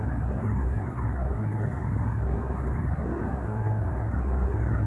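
Steady low rumble of a whale-watching boat's engine running, heard from the open deck.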